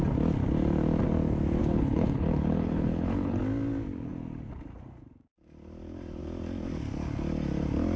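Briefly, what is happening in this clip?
Dirt bike engine running on a rough dirt trail, its pitch rising and falling as the throttle opens and closes.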